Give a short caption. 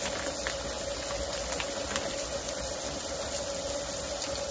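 Catfish pieces sizzling steadily as they fry in a pan on a butane camp stove, with a few faint clicks.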